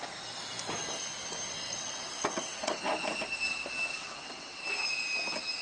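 Pliers gripping and twisting a metal RCA jack on a TV's rear panel. The metal scrapes in a high squeal, with a few sharp clicks as the jaws slip and catch.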